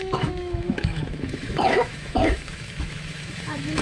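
Diced potatoes going into a hot aluminium kadhai of fried onions, with a few metal spatula knocks on the pan and a light frying sizzle. Two loud coughs come about two seconds in.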